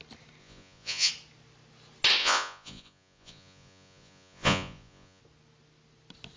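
A puppy scuffling and bumping about on a carpeted floor: a soft scuffle about a second in, then a sharp double knock about two seconds in and another sharp knock near the middle, with a faint steady hum underneath.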